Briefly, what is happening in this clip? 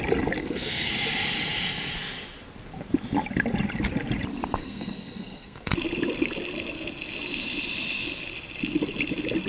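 Scuba diver's regulator breathing heard underwater. Long gurgling runs of exhaled bubbles alternate with shorter hissing inhalations, with a few sharp clicks.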